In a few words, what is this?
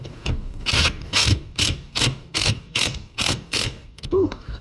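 screwdriver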